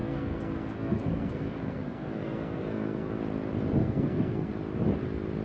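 Airbus A330-300 jet engines running with a steady multi-tone hum, with wind buffeting the microphone in gusts.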